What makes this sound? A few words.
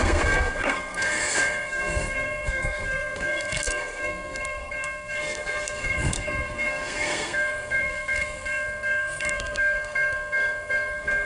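level crossing bell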